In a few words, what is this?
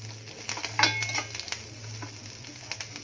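frying food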